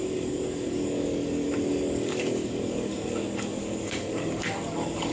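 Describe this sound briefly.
Close-up eating sounds of a man sucking and chewing spicy chicken feet.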